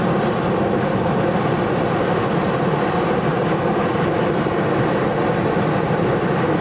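Hot-air balloon's propane burner firing in one long, steady blast, heating the envelope for lift-off.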